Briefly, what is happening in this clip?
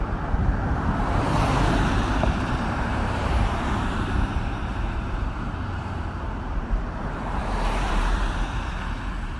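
Traffic noise on a busy road: a constant rush of tyres and engines over a low rumble.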